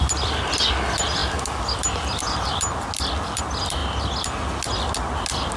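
Ratchet cable cutter clicking steadily, about two and a half clicks a second, as its handle is pumped and the jaws are ratcheted through a 16 mm three-core steel-wire-armoured cable.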